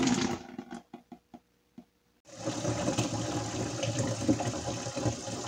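Water from a kitchen faucet running steadily into a one-gallon plastic jug, filling it, from about two and a half seconds in. Before that, a short rustle and a few light clicks.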